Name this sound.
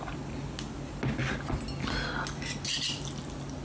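chopsticks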